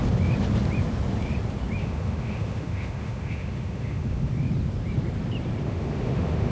Nantian Coast Water Park, 台東縣達仁鄉台26線 - the waves
At the beach, Sound of the waves, Hiding behind the stone area, Birds
Zoom H2n MS+XY
28 March 2018, ~09:00